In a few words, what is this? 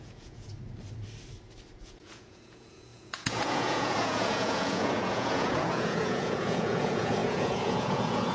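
gas torch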